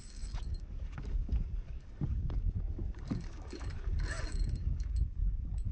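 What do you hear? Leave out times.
Wind buffeting the microphone and small waves slapping a fibreglass boat hull.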